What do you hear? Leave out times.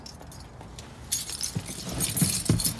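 Keys jangling in hand, with scattered clicks and knocks as a car door is opened and someone gets into the driver's seat.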